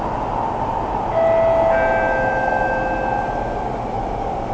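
SMRT C651 Siemens train running, heard from inside the carriage as a steady rush, with a two-note chime on the public address system about a second in, ringing on for a couple of seconds: the chime that comes before the next-station announcement.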